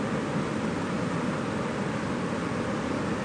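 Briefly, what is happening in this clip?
Fast floodwater rushing across a flooded low-water road crossing and pouring over the road's downstream edge: a steady, loud roar of churning water.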